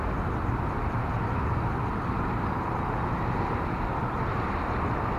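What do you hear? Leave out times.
Steady rushing of a fast-flowing river, with a low rumble underneath.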